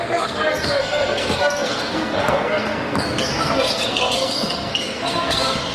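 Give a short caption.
Basketball game in a large gym: a ball dribbling on the hardwood court amid steady, indistinct shouting and chatter from players and onlookers.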